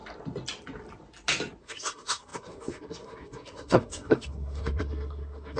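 Eating sounds: lip smacks and chewing as mutton is eaten off the bone by hand, with a string of short smacks and a few louder ones in the second half.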